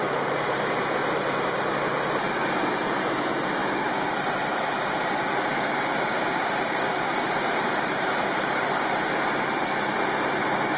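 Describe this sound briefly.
Steady drone of a T-28D Trojan's Wright R-1820 nine-cylinder radial engine, with wind noise, heard from inside the cockpit in flight.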